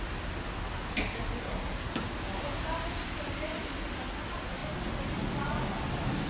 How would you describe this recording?
Gas station. Recorded with Zoom H4n